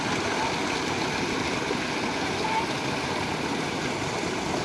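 Water pouring from a spring's outlet pipe and splashing into the stream bed below: a steady rush.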